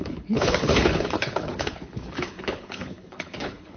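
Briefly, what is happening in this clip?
Dry basmati rice grains handled and poured from a glass jug into a glass storage jar, with the plastic rice bag rustling.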